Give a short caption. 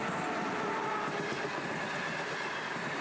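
A ChS4 electric locomotive and its passenger coaches pass close by. Their wheels clatter steadily over the rail joints.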